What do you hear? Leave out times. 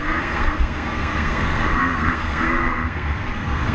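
Kawasaki KX250 motocross bike's engine heard from on board, revving up and falling back over and over as the throttle is worked through the track.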